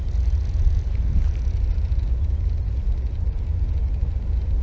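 Wind rumbling on the microphone, with a sharp click right at the start and faint light ticking as a baitcasting reel is cranked to retrieve a cast lure.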